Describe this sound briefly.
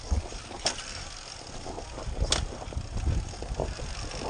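Beta Xtrainer 300 single-cylinder two-stroke dirt bike ridden slowly over rock at low revs, with several sharp clicks and knocks from the bike crossing the stones and wind on the microphone.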